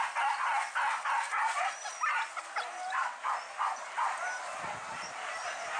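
A hunting dog barking rapidly over and over, about four barks a second. The barks slow about two and a half seconds in and stop about two seconds later.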